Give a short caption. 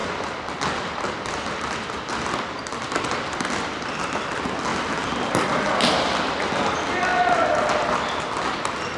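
A futsal ball being kicked and bouncing on a wooden gym floor, with the sharp knocks echoing in a large hall.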